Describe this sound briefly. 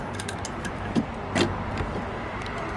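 Hand rivet tool at work on a steel patch plate: a quick run of small metallic clicks.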